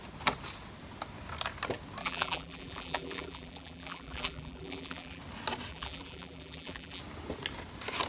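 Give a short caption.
White die-cut cardstock being folded and handled by hand into a pop-up: faint rustling with many scattered crisp little clicks and crinkles of the card.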